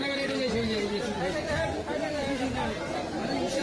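Several people talking at once, overlapping voices.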